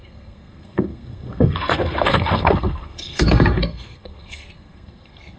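Handling noise in a kayak: knocks, clatter and rustling of gear against the kayak hull as a landing net is picked up, with one heavier, deeper thump about halfway through.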